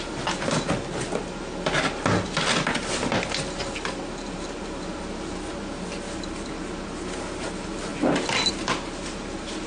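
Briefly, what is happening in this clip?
A cat scratching, biting and knocking at a cardboard box.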